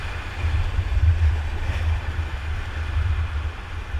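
Rushing whitewater of a river rapid around a raft, a steady hiss, with a low rumble of wind buffeting the microphone underneath.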